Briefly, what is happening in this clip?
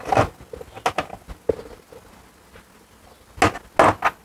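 Short clicks and knocks of long-nose pliers and metal spade terminal clips being worked onto a washing machine's control board in its plastic housing. A few scattered clicks.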